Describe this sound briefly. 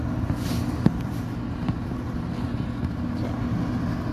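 Steady low rumble of a lit gas stove burner heating a frying pan of oil.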